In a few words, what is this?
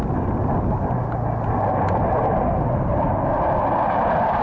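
jet aircraft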